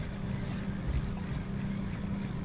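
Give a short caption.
Fishing boat's motor running steadily at slow trolling speed: an even low hum over a constant hiss.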